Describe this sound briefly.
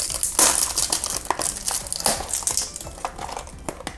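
Cellophane wrap crinkling and tearing as it is pulled off a small cardboard toy box.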